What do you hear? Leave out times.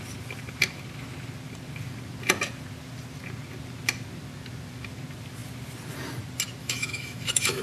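Small metal hand tools clicking and tapping on a two-stroke motorcycle engine's crankcase while it is being taken apart: about a dozen sharp separate clicks, scattered and irregular.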